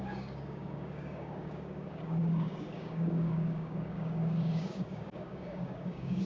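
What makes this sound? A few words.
jeep engine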